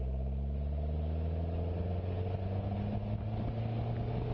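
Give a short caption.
Toyota Prado's 1KZ-TE 3.0-litre four-cylinder turbo-diesel running through a 3-inch aftermarket exhaust with a vortex muffler and resonator, heard while driving.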